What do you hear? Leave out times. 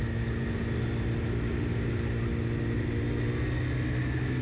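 Ramphos amphibious trike's engine and pusher propeller running steadily in level flight, a loud even drone with only slight shifts in pitch.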